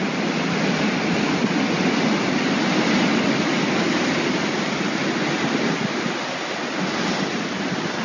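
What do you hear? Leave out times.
Ocean waves breaking and washing over a rocky shoreline.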